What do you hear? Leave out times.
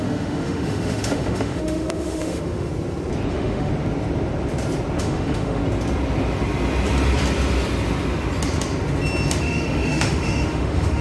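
Cabin noise of a city bus on the move: a steady engine and road rumble with rattling from the body.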